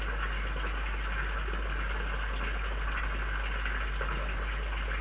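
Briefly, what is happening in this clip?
Steady hiss with a low electrical hum from a security camera's microphone, unchanging throughout, with no animal calls or knocks standing out.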